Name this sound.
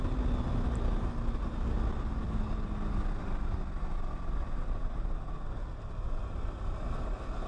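motorcycle engine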